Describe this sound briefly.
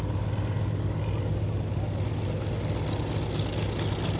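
Hawker Sea Fury's radial piston engine idling steadily as the fighter taxis, a deep even drone.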